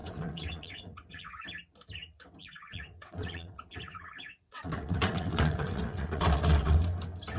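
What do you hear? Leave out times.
Budgerigar chattering and warbling, mixed with many small clicks as its beak works at a hanging bead-and-bell toy.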